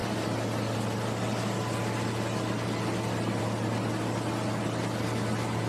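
Diesel engine of a Plasser & Theurer Unimat 09-475/4S track tamping machine running close by, a loud steady drone with a constant low hum.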